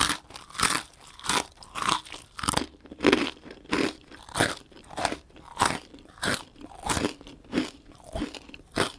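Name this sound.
chewing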